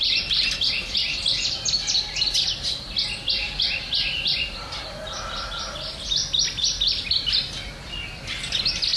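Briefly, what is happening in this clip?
Songbirds chirping in rapid trills of evenly repeated high notes.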